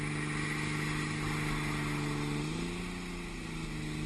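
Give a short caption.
Dodge Ram 2500's Cummins inline-six turbo-diesel held at high, steady revs during a burnout.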